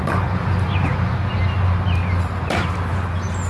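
Two Cold Steel Sure Strike heavy throwing stars sticking into a wooden log-round target, two sharp thunks about two and a half seconds apart.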